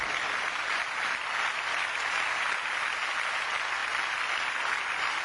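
Audience applauding steadily, a dense even clapping that holds for the whole pause.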